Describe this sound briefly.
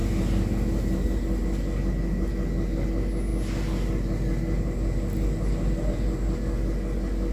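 Steady low rumble with a constant hum running underneath, and a few faint ticks scattered through.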